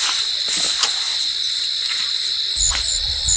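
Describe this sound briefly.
Steady, high-pitched chorus of insects.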